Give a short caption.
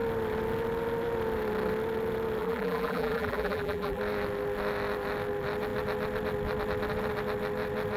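Four brushless motors (RCX H1806 2400kv) of a 250-size FPV quadcopter spinning 5x3 props, heard from the camera mounted on the craft.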